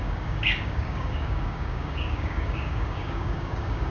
天福村, Hsiao Liouciou Island - Birds singing
In the woods, Birds singing, Sound of the waves, Traffic Sound
Zoom H2n MS+XY